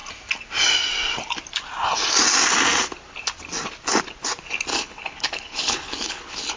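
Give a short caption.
A person eating spicy ramen noodles: a short slurp.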